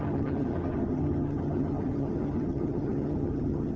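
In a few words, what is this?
car engine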